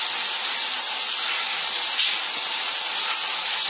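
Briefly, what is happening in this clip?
Shower running: a steady hiss of water spray, broken now and then by brief sharper splashes of droplets.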